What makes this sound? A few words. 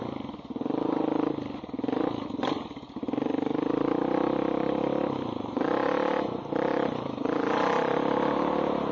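motorcycle engine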